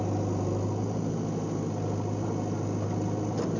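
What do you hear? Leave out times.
An engine idling steadily, with a steady low hum.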